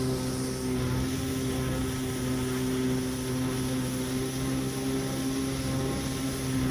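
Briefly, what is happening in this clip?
1993 Kawasaki 650SX stand-up jet ski's two-stroke twin engine running at a steady cruising speed, holding one even pitch, over a steady hiss of water spray along the hull.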